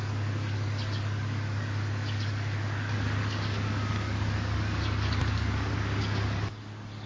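An engine running steadily with a low, even hum, with birds chirping over it. The hum drops away sharply about six and a half seconds in.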